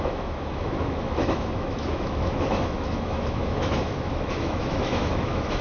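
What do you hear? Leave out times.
Kanto Railway Joso Line diesel railcar running, heard from inside the cab: a steady engine drone with the wheels clicking over rail joints.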